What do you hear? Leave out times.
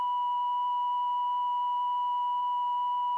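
Steady 1 kHz line-up test tone accompanying colour bars at the head of a videotape, held at one unchanging pitch and level; it is the reference signal for setting audio levels.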